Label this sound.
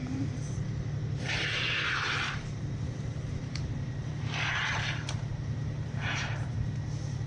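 spray foam can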